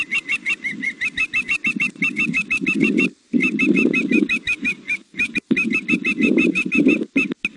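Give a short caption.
Young osprey food calling.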